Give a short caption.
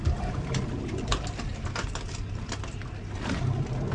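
Suzuki outboard motor idling with a steady low hum, under a haze of wind and water noise, with scattered light clicks and knocks.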